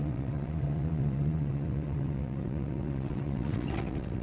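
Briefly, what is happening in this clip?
Scania K400IB coach's 13-litre six-cylinder diesel engine heard from inside the passenger cabin while driving. Its steady drone rises and falls in pitch several times as the revs change.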